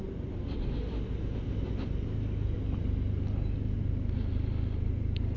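Low, steady rumble of road traffic and wind on the microphone from a slow ride among cars, becoming louder and steadier about halfway through.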